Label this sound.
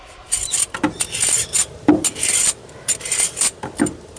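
vegetable peeler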